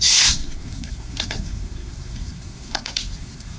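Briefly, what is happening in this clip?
Soft, scattered ASMR clicks and light taps.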